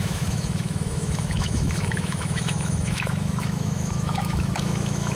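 Hands groping through shallow muddy water, with small scattered splashes and squelches. A steady low motor-like hum and a repeated high chirping run behind it.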